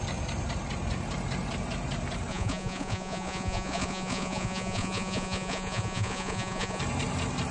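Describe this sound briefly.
2008 Chevrolet Silverado 1500 pickup engine idling steadily, heard from the open engine bay, with a fast, even ticking over the low hum.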